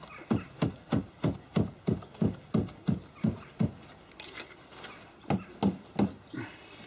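A rapid run of knocks, about three a second, then a short pause and four more: a homemade pry tool being worked in under a plastic rivet on a car's wheel-arch trim, and knocking against it.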